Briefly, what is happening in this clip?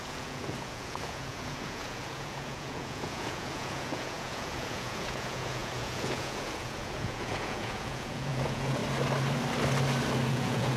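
Steady rush of choppy inlet water and wind noise, with spray from boats running through the waves.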